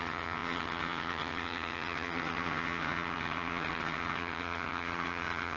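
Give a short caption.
Farm tractor diesel engines running under load as they pull trailers through deep slush, a continuous steady drone with the engine note shifting now and then.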